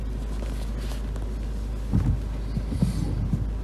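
Steady low rumble inside a parked car with its engine idling, with a few dull knocks about two and three seconds in.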